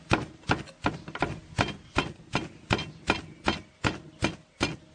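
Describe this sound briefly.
Long wooden pestle pounding sliced lemongrass and garlic in a stone mortar.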